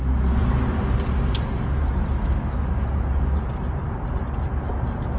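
Small sharp plastic clicks and taps as a leather gear gaiter and its trim surround are handled and pressed into a car's centre console, over a steady low rumble.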